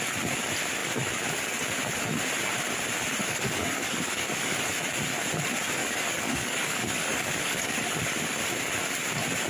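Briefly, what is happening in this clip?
Steady rain falling on floodwater: an even, continuous hiss with a fine patter of drops.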